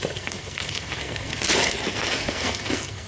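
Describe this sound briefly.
Rustling and crackling of dry vegetation being handled.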